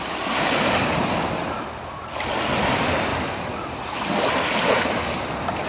Soundscapes > Nature
37 Pearl Island Rd
small rocky beach sounds in the San Juan islands WA. I recorded this on my iphone 14, voice memo
waves, sea, small